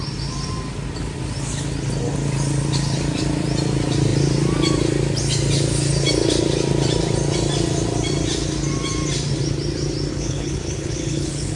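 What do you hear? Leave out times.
Outdoor ambience of birds chirping.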